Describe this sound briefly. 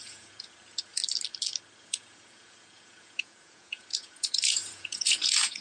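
Necklace of rolled-paper beads with small metal spacer beads clicking and rustling as it is handled.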